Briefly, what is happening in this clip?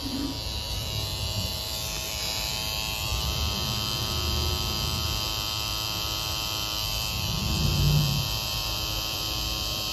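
Tattoo machine running steadily as the needle works into skin, a constant electric buzz.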